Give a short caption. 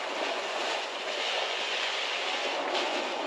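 Deer corn poured from a sack into a deer feeder's hopper.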